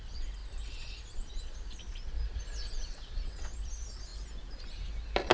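Small birds chirping now and then over a low, steady outdoor rumble, with a few sharp clicks near the end.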